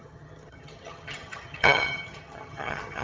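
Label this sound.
whisk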